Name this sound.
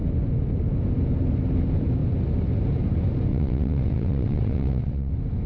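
car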